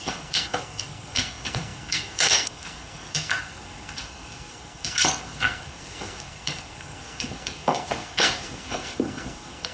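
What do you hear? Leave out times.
Ratchet and socket breaking loose and backing out the 13 mm gear-carrier bolts on an Audi 016 transmission case: irregular metallic clicks and clinks, with a few louder clacks spread through.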